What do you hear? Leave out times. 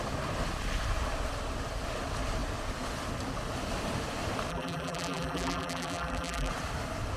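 Steady rushing wind buffeting the microphone.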